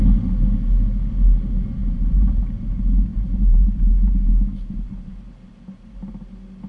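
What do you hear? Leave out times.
An off-road 4x4 driving on a gravel dirt track makes a loud, low rumble of engine and tyres.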